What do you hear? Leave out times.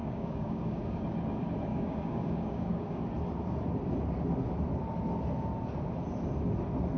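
Cabin noise of a Kawasaki C151 MRT train running steadily: a continuous rumble of wheels on rail and running gear. A faint high tone comes and goes several times.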